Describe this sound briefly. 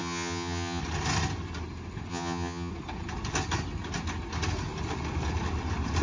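Engine of a natural-gas McNeilus ZR automated side-loader garbage truck running as the truck rolls up and pulls in to the curb.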